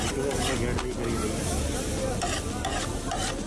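Steady rain falling, with frequent sharp taps of drops striking nearby surfaces.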